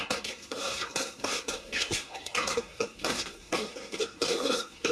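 Metal spatula scraping and stirring against the bottom and sides of an aluminium pot, turning whole spices in mustard oil, in quick repeated strokes about three a second.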